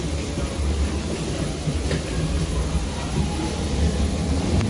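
Steady low mechanical rumble of airport ground machinery at a parked airliner's boarding door, with a few faint clicks.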